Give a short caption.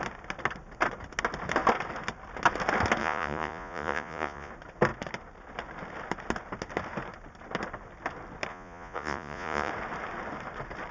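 Hail and heavy rain pelting a stopped car's roof and windshield, heard from inside the car: a dense hiss of rain with many sharp hailstone strikes scattered throughout.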